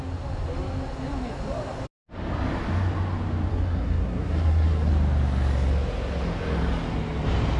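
Road traffic: cars passing with a steady low rumble that swells in the middle, with faint voices. The sound drops out for a moment about one and a half seconds in.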